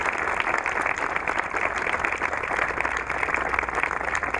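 A crowd applauding, many hands clapping together.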